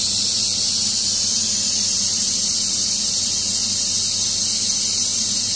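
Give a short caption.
Ninja Foodi MAX 15-in-1 multi-cooker venting steam in a steady, high-pitched hiss.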